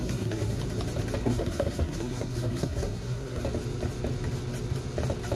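Steady low machine hum with faint, irregular ticking over it.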